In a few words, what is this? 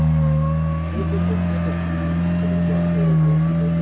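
engine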